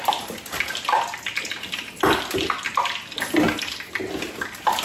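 Plastic bag crinkling and rustling in irregular crackles as it is handled and opened, over a steady hiss.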